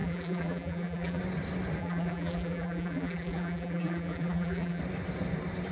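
Water running steadily in a saltwater reef aquarium, with a low steady hum underneath.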